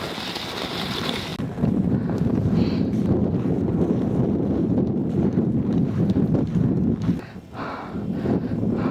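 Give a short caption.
Wind buffeting the microphone over a steady hiss.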